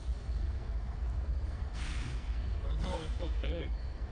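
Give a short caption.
Wind buffeting the camera microphone.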